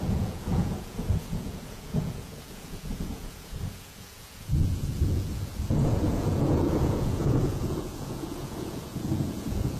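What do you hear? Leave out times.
Hurricane wind and driving rain, with gusts buffeting the microphone in rumbling surges.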